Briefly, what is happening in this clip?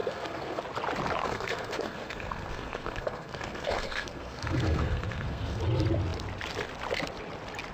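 River water splashing and churning as Nile crocodiles thrash while feeding.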